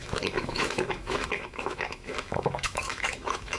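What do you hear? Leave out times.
Chewing and biting of fresh strawberries with whipped cream: wet mouth sounds with many short, irregular clicks and smacks.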